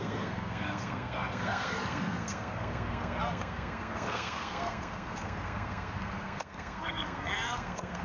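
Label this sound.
horse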